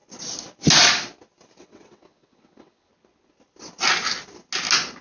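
A cat flopping down and rolling on a hardwood floor: a sudden thump with a brushing scuff about half a second in, then two short scuffs of fur and body rubbing on the boards near the end.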